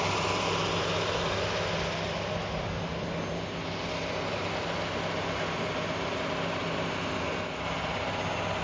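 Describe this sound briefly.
Steady, loud mechanical hum of ground machinery running beside a parked Boeing 737-800, with several low steady tones.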